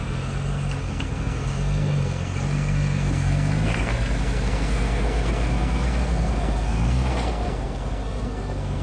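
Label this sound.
car engine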